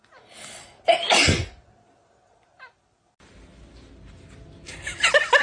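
A cat sneezing twice in quick succession, short sharp bursts about a second in.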